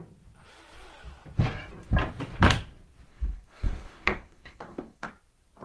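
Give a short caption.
Wooden construction and assembly sounds: irregular knocks and thunks of wood being handled and fitted together.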